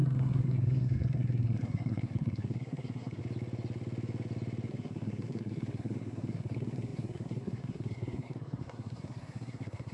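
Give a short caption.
Small motorcycle engine heard from on the bike while riding.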